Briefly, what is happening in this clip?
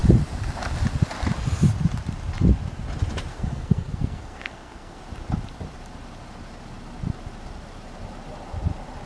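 Wind buffeting a handheld camera's microphone outdoors.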